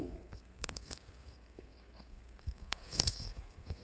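A man's brief murmur trailing off, then a few scattered sharp clicks and a short breathy rustle close to a desk microphone.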